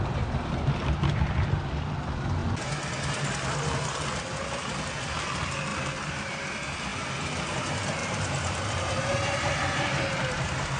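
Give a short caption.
LEGO 7740 Inter-City 12-volt electric locomotive running on plastic track: a steady motor hum with the whir of wheels on rails.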